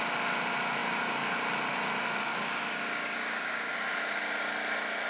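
Electric blender motor running at a steady speed, blending or grinding spice rub ingredients in its jar.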